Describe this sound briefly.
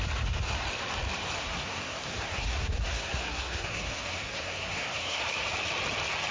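OO gauge Bachmann GWR 78xx Manor model steam locomotive and its coaches running on the track, wheels clicking steadily over the rail joints over a motor whir. A few low rumbles of wind buffet the microphone.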